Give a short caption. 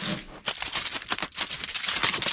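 Clear plastic packaging wrap crinkling as it is pulled off, with blue tape being peeled away: a dense, irregular run of small crackles.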